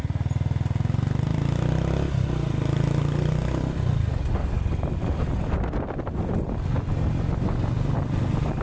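Small motorcycle engine running close by with an even exhaust pulse, getting under way. From about four seconds in, the engine sound turns rougher and is mixed with wind rushing over the microphone as it rides along.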